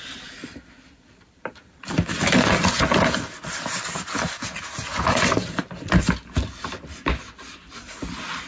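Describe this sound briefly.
Small Tulip craft iron rubbing and pressing over kraft paper to bond heat-transfer vinyl to cotton fabric, with the paper crinkling as it is handled.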